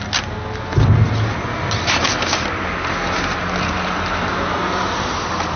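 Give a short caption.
Potting soil being scooped and stirred in a plastic bucket with a plastic scoop and gloved hands: gritty crunching and rustling in two longer spells.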